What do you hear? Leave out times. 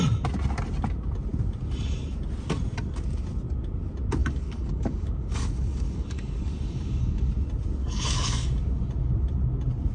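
Steady low rumble inside a car stopped at a traffic light, with a couple of short clicks.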